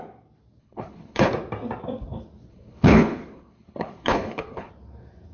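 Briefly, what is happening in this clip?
Chiropractic drop table's sections dropping under thrusts on the lower back.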